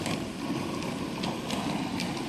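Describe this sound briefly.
OO gauge model train of Accurascale PCV bulk cement tank wagons rolling along the track: a steady rumble of wheels on rails with frequent sharp clicks.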